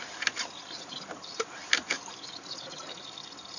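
A few sharp plastic clicks and knocks from a one-gallon hand pump sprayer as its pump head is worked on the jug, over a steady high hiss.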